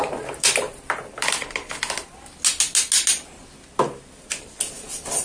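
Hard plastic toy food and toy utensils clicking and clattering as they are handled and picked out of a plastic toy sink. The clicks come irregularly, with a quick cluster about two and a half seconds in.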